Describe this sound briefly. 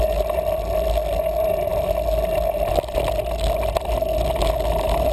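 Mountain bike riding over a dirt trail, heard through a GoPro camera's housing: a steady, muffled rumble of wind and tyres with a constant hum, and scattered knocks and rattles as the bike hits roots and rocks.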